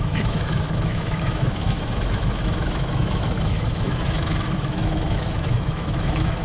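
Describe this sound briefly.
Twin outboard motors on a fishing boat running at low speed: a steady low rumble with a faint hum.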